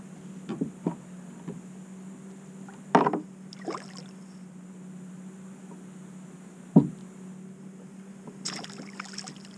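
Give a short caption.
A hooked snapper thrashing and splashing at the surface beside an inflatable kayak.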